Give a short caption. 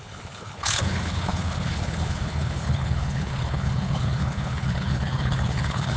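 Harvard trainer's Pratt & Whitney R-1340 radial engine running at low power with a rapid crackle of firing strokes.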